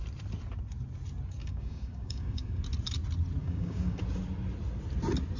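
Light metallic clinks of an adjustable fuel-pump spanner wrench being handled and set onto the fuel pump's locking ring, with one sharper knock near the end, over a low steady rumble.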